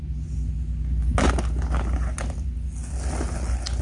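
Costume choker chain and gold jewelry pieces clinking as they are handled, with a sharp click about one and a half seconds in and a few lighter clicks after it. A short rustle comes near the end.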